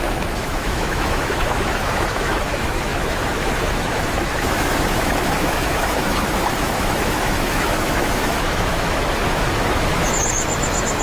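River water rushing and bubbling over rocks in shallow rapids, a steady rush throughout. Near the end a bird gives a short, high, rapid trill, then a couple of single notes.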